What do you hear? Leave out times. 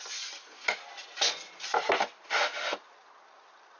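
A plywood board scraping and knocking against a plywood cabinet as it is pushed and shifted into place by hand during a trial fit.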